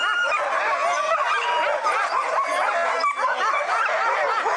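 A yard of sled dogs barking all at once, many calls overlapping without a break. They are excited by the food box being brought out at feeding time.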